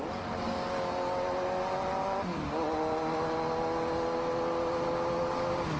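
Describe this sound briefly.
Kawasaki Z900 inline-four engine accelerating through the gears from the rider's seat.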